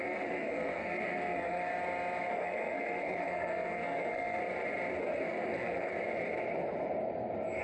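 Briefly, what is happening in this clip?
Steady whine of small electric motors in antweight combat robots, including a spinning weapon running at speed.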